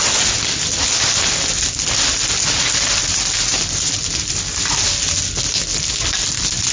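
Dry brush burning in an open pile, crackling with many small irregular pops, along with dry branches and weeds rustling and crunching as they are gathered and thrown onto the fire.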